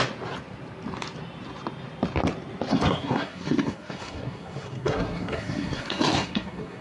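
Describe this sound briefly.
A key scraping through and tearing plastic packing tape on a cardboard shipping box, with irregular rips, scrapes and cardboard rustles.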